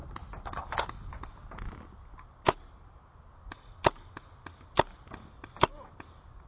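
Magfed paintball marker firing four single shots, each a sharp pop, about a second apart in the second half, with fainter clicks and rustling between.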